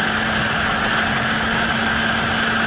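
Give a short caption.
Suzuki GSR 600's inline-four engine running hard on track at steady throttle.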